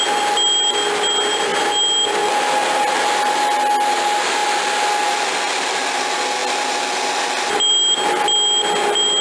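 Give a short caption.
Karlville K5 Compact shrink sleeve seaming machine running at speed: a steady mechanical hum with a held whine, over a quick, regular high-pitched beeping that goes on throughout.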